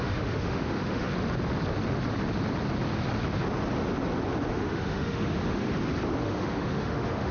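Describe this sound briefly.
Flexwing weight-shift microlight's engine and propeller running steadily, mixed with wind buffeting the microphone.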